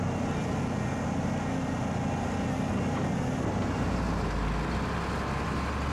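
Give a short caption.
Heavy diesel engines of a HOWO dump truck and a Hyundai crawler excavator running steadily and loudly as soil is loaded and the loaded truck drives off.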